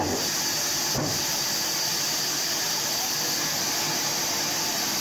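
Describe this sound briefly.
Large vertical bandsaw running steadily as blocks of log are pushed through its blade, giving a loud, even hiss-like whine.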